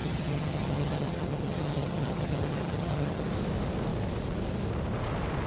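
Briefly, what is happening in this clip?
Freefall wind buffeting the camera microphone: a loud, steady rush, heaviest in the low end.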